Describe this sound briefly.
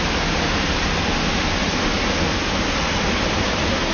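Upper Düden Waterfall's water falling in a loud, steady rush, heard from the rock passage behind the falls.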